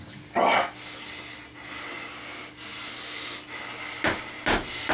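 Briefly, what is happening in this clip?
A man breathing hard and snorting.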